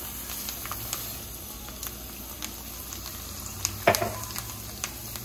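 Hot cooking oil sizzling for the rice, a steady hiss with scattered small crackles. One louder sharp click or pop comes about four seconds in.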